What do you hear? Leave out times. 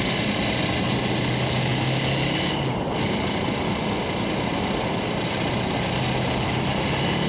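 KTM 1290 Super Adventure's V-twin engine running steadily under way.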